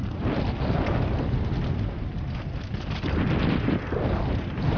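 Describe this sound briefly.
Mountain bike descending a dry dirt and rock trail: wind buffeting the microphone over the rumble of knobby tyres on the ground, rising and falling in uneven surges with the bumps and speed.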